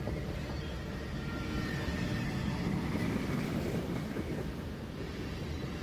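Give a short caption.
Freight cars rolling past close by: steel wheels rumbling on the rails and clacking over the rail joints in a steady run.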